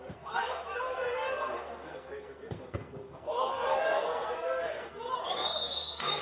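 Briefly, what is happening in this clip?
Footballers shouting and calling to each other on the pitch.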